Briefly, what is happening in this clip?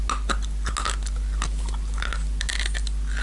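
Close-miked chewing and crunching of edible clay (pressed clay 'cookies' and a creamy clay paste), with scattered crisp crunches and small clicks, over a steady low hum.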